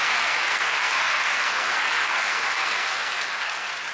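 Audience applauding with steady clapping that fades down near the end.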